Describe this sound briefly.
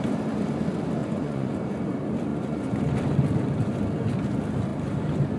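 Cabin noise of an Embraer ERJ 135 rolling out on the runway after touchdown: a steady low rumble of the airframe and landing gear.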